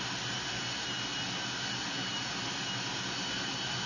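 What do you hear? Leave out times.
Bowl-lift stand mixer running steadily, its wire whisk beating egg whites in a stainless steel bowl: a constant motor whir with a thin high tone on top. The whites are nearly at stiff peaks as egg yolks are beaten in.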